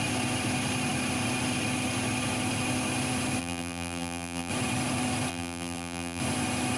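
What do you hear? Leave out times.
Chinese mini lathe running steadily with a whine, turning a long taper in mild steel while its motor-driven compound slide feeds the tool through the cut.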